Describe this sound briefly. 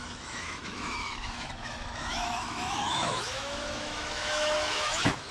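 Traxxas Maxx Slash RC short course truck on 6S, its brushless motor whining up and down in pitch as it speeds up and slows, with tyres scrabbling on loose dirt.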